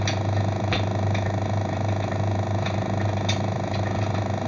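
Steady hum with a few faint, scattered clicks.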